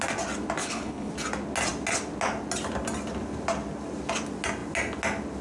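Metal ladle clinking and scraping against a steel wok in irregular strokes, stirring minced garlic frying in oil to make crispy fried garlic, with a faint sizzle of the oil underneath.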